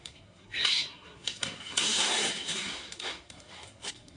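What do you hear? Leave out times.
Water poured into a stainless steel pot.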